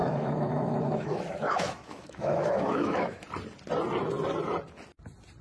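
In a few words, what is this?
dog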